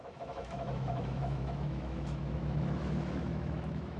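Motorboat engine running with a steady low hum that builds up over the first second, heard from a film soundtrack.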